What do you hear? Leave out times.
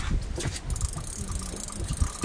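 Fishing reel ratcheting in a fast run of fine clicks while a hooked shark is played on the line.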